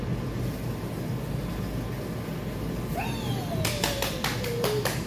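A steady low hum in a small kennel room. About three seconds in, a long thin whistle-like tone slides downward, then a quick run of about six sharp taps follows.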